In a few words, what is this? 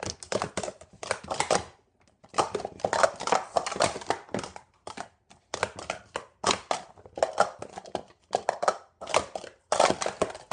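stacking cups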